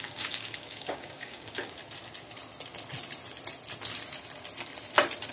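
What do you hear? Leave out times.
Plastic slotted spoon stirring through thick, cooked pot roast stew in a crock pot: faint wet squelching with a few light, irregular knocks of the spoon.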